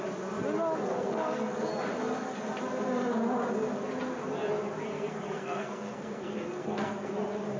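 Street crowd ambience: many people talking at once, an overlapping murmur of voices with no single clear speaker.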